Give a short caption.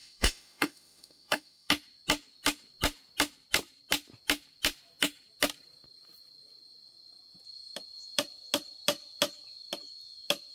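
Hammer driving nails into a bamboo frame.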